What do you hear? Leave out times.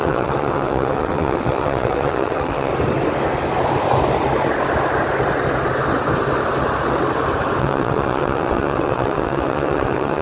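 Steady wind rush on the microphone of a vehicle moving at road speed, mixed with its engine and tyre noise on the road.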